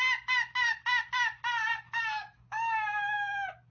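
Arctic fox calling with its mouth wide open: a rapid string of short, high, cackling yelps, about four a second. After a brief break about two and a half seconds in, it gives one longer held call.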